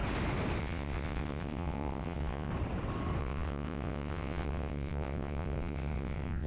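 Strong wind rushing over the microphone of a paraglider pilot in flight, a loud, steady noise that drops away near the end, where a couple of knocks come as he lands on the grass.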